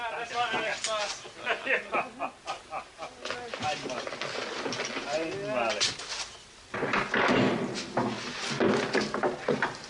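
Speech, with a short sharp sound about seven and a half seconds in that is the loudest moment.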